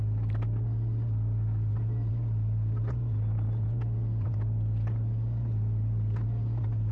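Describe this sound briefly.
Caterpillar 305 mini excavator's diesel engine running steadily with a strong low drone, heard from the operator's seat. Irregular clicks and knocks come through as the rake on the arm drags through brush.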